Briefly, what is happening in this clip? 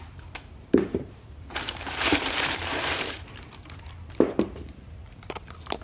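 Packaging being handled while a shoe box is opened and shoes lifted out.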